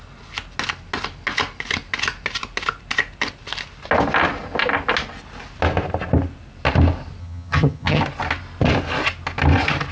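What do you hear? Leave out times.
Tarot cards being handled and laid down on a table.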